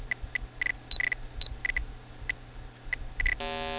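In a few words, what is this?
PC speaker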